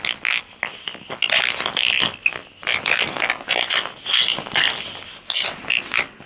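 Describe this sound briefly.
Handheld roller-ball massager rolled over the back of a hand close to the microphone: irregular clicking and light rattling of its small roller balls, with soft rubbing.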